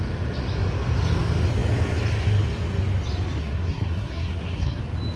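Steady low rumble of road traffic, with short high chirps now and then.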